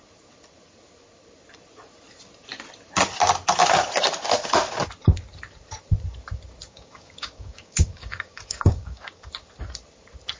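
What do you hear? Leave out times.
A wire whisk clattering against a glass bowl in quick bursts as it beats stiff butter.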